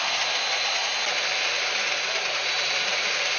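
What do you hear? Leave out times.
Hand-held corded electric power tool running steadily against wood, with a high whine over a loud rushing noise.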